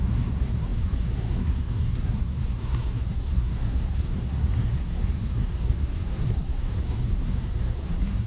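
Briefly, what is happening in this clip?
Steady low rumble of wind buffeting the microphone, with a faint steady high whine above it.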